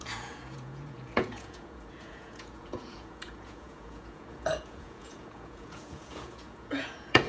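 A person drinking from a tall aluminium can, with a burp and a few sharp knocks, the loudest about a second in.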